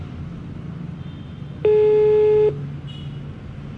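A mobile phone's ringback tone while a call is placed: one steady, buzzy beep lasting just under a second, about halfway through, over a low steady hum.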